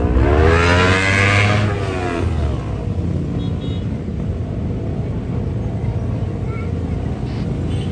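A motor vehicle engine passes close by, loudest about a half to one and a half seconds in, its pitch rising and then falling. A steady low rumble runs underneath.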